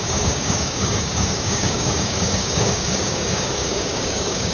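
Shay geared steam locomotive moving slowly, its exhaust giving quick, even chuffs with a steady steam hiss over a low rumble of the running gear.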